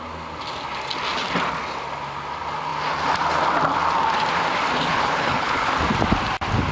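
A bunch of road racing bicycles sweeping past close by: a rushing hiss of tyres and wind that builds to its loudest about halfway through.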